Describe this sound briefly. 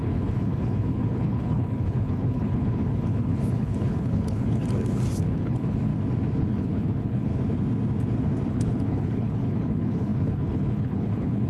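Steady cabin noise inside an Airbus A350-900 on final approach: a low rumble of its Rolls-Royce Trent XWB engines and the airflow over the airframe.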